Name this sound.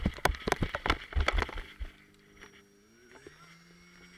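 footsteps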